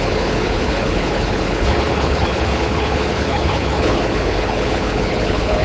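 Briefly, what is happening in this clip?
Steady machinery noise of a ship's engine room with other engines running, a dense even din with a steady hum through it.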